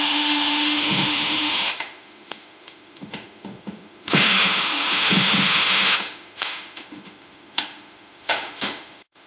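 Cordless drill-driver spinning as it backs the screws out of a switch wall plate, in two runs of about two seconds each: one at the start and one about halfway through. A few light clicks come between and after the runs.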